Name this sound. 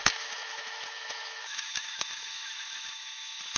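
hose clamp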